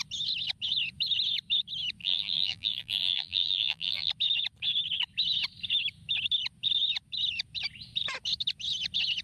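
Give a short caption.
Kingfisher nestling's high, rapid begging chirps during feeding.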